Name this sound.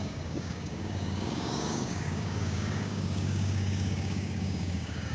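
vehicle engine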